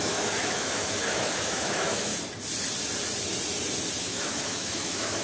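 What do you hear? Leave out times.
A loud, steady hiss that breaks off briefly several times.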